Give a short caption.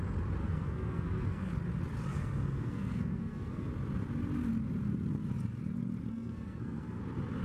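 Steady rumble of a slow work train rolling along the track: a string of flat rail-carrying wagons, with a track-laying machine hauled at the rear.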